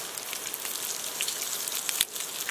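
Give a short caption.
Bacon sizzling in a cast-iron skillet over a campfire.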